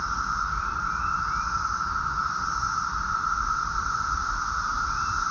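Chorus of Brood X periodical cicadas: a steady, unbroken drone, with a few faint short rising chirps about half a second in and near the end.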